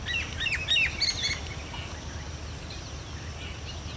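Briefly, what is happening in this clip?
Birds chirping over a low steady rumble.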